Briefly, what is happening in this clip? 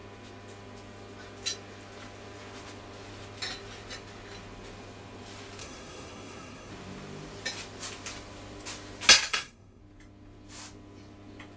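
Small steel parts clinking and knocking on a steel bench plate as they are handled.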